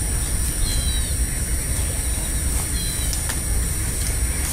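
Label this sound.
bird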